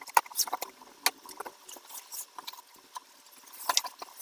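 A knife slitting packing tape on a cardboard box, with irregular clicks and short scrapes, then cardboard flaps and foam packing scraping and rubbing as the computer case is pulled out, densest about four seconds in.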